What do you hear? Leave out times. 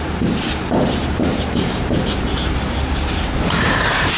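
Dry-erase marker writing on a whiteboard: short scratchy strokes as the letters go down.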